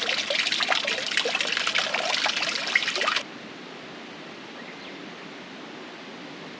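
Water trickling and splashing with a lively, irregular patter, cutting off abruptly about three and a half seconds in to a faint steady outdoor hiss.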